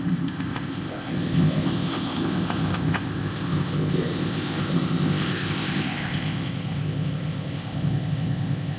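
A motor vehicle's engine running close by with a steady low hum, the hiss of its passing swelling in the middle and easing off toward the end.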